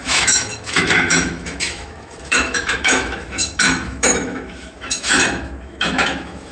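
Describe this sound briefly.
Irregular metallic clinks, clicks and scrapes of chrome tap fittings being handled and screwed together as a wall-mounted bath mixer and its shower arm are fitted.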